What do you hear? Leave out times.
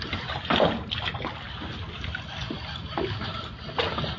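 Sea water sloshing and lapping against the side of the boat.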